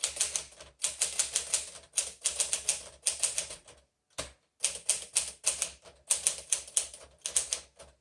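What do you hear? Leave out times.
1957 Smith Corona Sterling manual typewriter being typed on.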